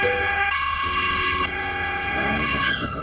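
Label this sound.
police siren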